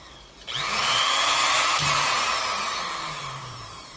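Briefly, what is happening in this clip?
Sewing-machine universal motor running on AC with no load.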